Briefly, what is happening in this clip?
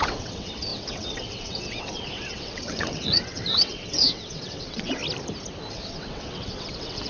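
Hooked bream splashing at the water's surface as it fights the line.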